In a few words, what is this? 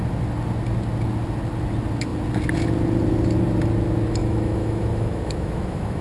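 engine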